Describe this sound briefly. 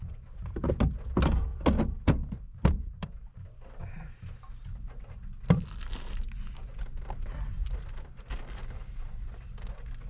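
Knocks, thunks and rustling as things are handled and moved about inside a van, over a steady low rumble.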